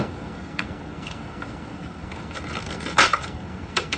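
Clear plastic packaging tray of a Funko Pop box being handled and pried open: a sharp click just after the start, a few faint ticks, then a louder crackle of plastic about three seconds in and a couple of clicks after it.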